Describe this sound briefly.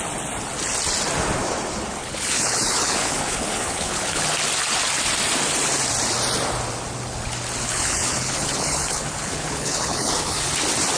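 Shallow sea water lapping and splashing around a swimming dog, with wind gusting on the microphone in several louder whooshes.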